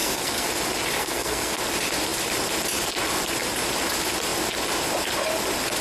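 Schipperke dog licking and sucking at a bottle: scattered small wet clicks and ticks over a steady hiss.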